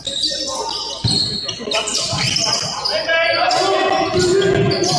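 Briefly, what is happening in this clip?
Basketball dribbled on a hardwood gym floor during play, a series of sharp bounces ringing in a large hall, mixed with short high squeaks and players' voices.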